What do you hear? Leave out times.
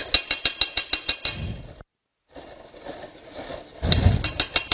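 Stand mixer running, beating red velvet cake batter with the red food colouring just added, with surges of motor sound and stretches of fast, even rattling clicks.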